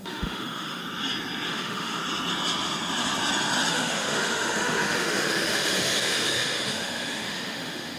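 Twin-engine jet airliner passing low overhead on its landing approach, gear down: a loud engine whine over a broad rush that swells to its loudest around the middle. It starts and cuts off suddenly.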